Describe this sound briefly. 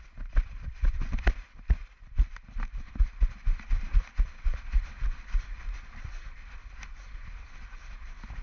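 Wind rushing over a camera strapped to a running dog, with repeated heavy thumps as the dog's strides jolt the harness and camera housing.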